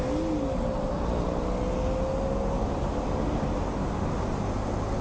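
Motorcycle engine running at a steady cruising speed on the highway, a constant drone under heavy wind rumble on the rider's microphone.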